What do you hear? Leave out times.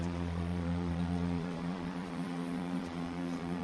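A steady low machine hum with a few faint clicks and rustles of paper being handled.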